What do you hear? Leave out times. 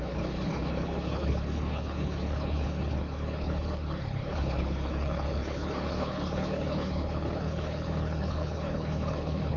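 Motorcycle engine running steadily as it climbs a slope.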